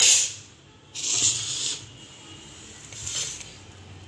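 Three short, hissy rustles, the first the loudest, over a low steady background hum.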